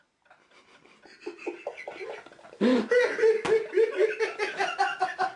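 A man laughing: faint chuckles at first, breaking about halfway through into loud laughter in quick even pulses, with one sharp knock shortly after it starts.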